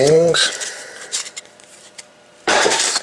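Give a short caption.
A foil trading-card pack being torn open and crinkled.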